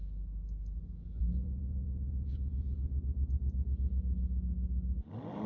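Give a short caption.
Lamborghini Urus's 4.0-litre twin-turbo V8 exhaust, stationary in park.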